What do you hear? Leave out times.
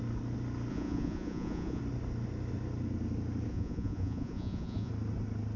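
Single-cylinder dual-sport motorcycle engine running steadily under way, heard from on the bike.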